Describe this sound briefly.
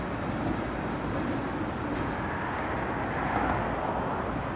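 Melbourne Z2-class tram running slowly towards the listener on street track, wheels and motors running steadily.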